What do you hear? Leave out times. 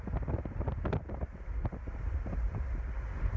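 Heavy wind buffeting the microphone of a phone filming from a moving car, over the low rumble of the car on the road, with frequent irregular gusts.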